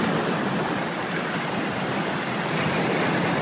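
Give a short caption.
Waves breaking on a pebble and rock beach.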